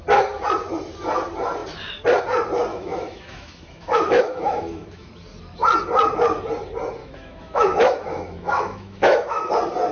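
A dog barking again and again in short bouts, a new bout starting every second or two.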